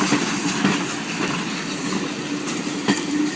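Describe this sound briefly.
Steam train's coaches rolling past on the track, the wheels clattering with scattered sharp clicks. The sound slowly fades as the train moves away.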